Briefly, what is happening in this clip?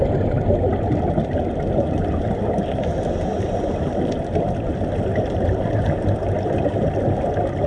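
Steady muffled underwater rumble heard through a dive camera's waterproof housing, with faint scattered crackles.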